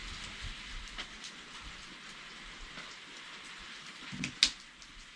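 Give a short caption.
Small clicks and scrapes of hands and a small metal tool working a carbon brush into an angle grinder's brush holder.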